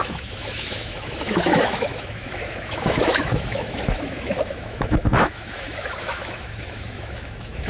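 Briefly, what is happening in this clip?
Small waves lapping on a beach of crushed shells and pebbles, washing in and drawing back in slow swells. A few sharp clicks stand out.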